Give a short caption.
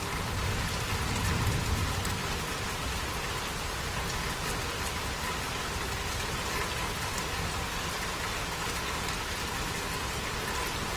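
Steady rain falling, an even hiss of many drops on surfaces.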